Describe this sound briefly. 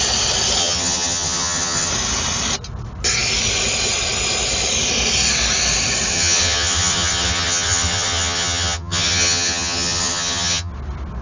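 Aerosol spray cleaner hissing onto the exposed steering rack end in three spurts.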